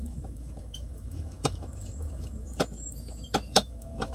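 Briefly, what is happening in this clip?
Screw being hand-driven into a cubby's side panel with a screwdriver.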